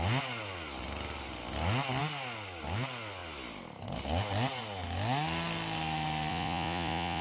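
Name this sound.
chainsaw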